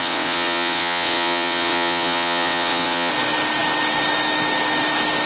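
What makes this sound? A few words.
shop vacuum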